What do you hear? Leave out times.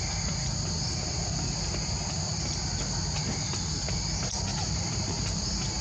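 Steady high-pitched insect chorus, crickets or cicadas, running without a break, over a low steady rumble, with a few faint clicks scattered through.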